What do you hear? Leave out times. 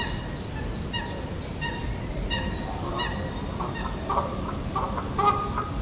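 Marsh birds calling.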